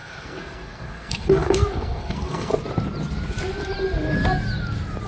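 A bucket set down hard on a tiled stair step with one sharp knock about one and a half seconds in, followed by a few lighter knocks. In the background a siren slowly rises and then falls in pitch.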